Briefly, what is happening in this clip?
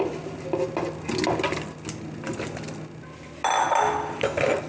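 Cut mango pieces tipped from a ceramic bowl into a plastic blender jar, knocking and clattering against the jar.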